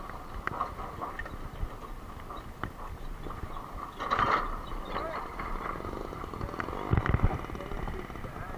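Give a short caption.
Open-air market bustle heard while riding a bicycle over a dirt track: background voices, scattered light clicks and rattles, and the hooves of a horse pulling a cart.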